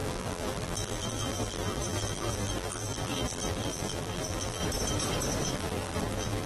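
A small metal wire whisk stirs milk and lemon juice in a glass measuring cup, its wires clinking against the glass in quick, irregular ticks. The clinking starts about half a second in and stops near the end.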